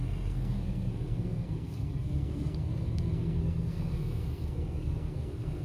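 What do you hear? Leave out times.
Mercedes-Benz W123 sedan driving, heard from inside the cabin: a steady low engine and road rumble.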